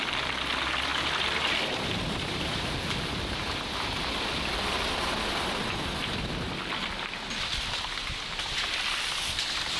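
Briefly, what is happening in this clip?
Wind buffeting the microphone of a camera held out of a moving car's window, loud and rushing, with the car's engine and tyres underneath.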